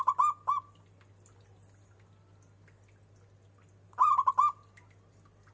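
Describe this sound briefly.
Zebra dove (perkutut) cooing: six bouts of quick staccato cooing notes.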